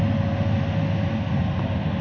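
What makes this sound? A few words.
combine harvester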